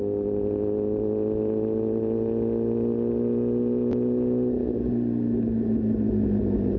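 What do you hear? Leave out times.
Sport motorcycle engine heard from the bike itself while riding.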